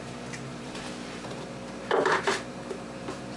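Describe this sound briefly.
Kitchen containers and utensils handled on a countertop.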